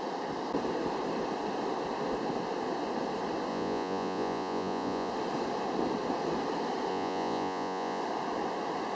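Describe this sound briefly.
Heavy ocean surf breaking and washing over a rock reef.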